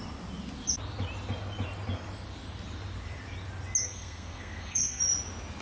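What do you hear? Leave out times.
Outdoor birdsong.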